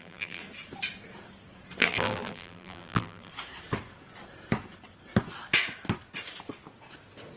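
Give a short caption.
Basketball bouncing on a concrete driveway in play: an irregular run of sharp dribble thuds. A few longer, louder scuffs of shoes on the concrete come in among them.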